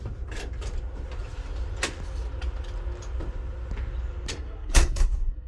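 A cabin door being opened and shut, with sharp clicks of the handle and latch and a heavy thump with a short rattle about five seconds in, over a steady low background rumble.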